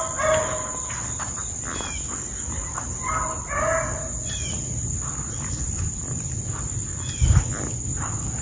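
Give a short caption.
Pack of beagles baying faintly while running a rabbit: bursts of many overlapping bawls that come and go several times, with gaps between.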